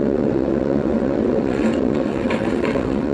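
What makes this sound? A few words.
aircraft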